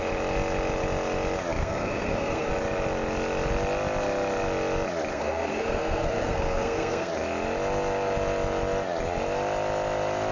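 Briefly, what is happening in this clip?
Gasoline two-stroke chainsaw ripping lengthwise through a mahogany plank. The engine runs hard under load.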